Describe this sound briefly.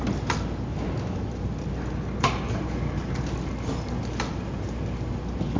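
DPP-160 blister packing machine running.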